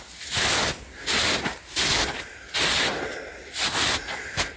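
Footsteps of a person walking over the snowy, pine-needle-strewn forest floor. Each step is a short hissing crunch, about every two-thirds of a second.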